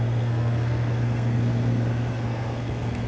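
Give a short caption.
Piper Seneca III's twin engines and propellers droning steadily in flight, heard from inside the cabin.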